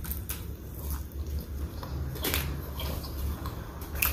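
A person chewing a mouthful of pizza: faint, scattered mouth clicks over a low steady hum.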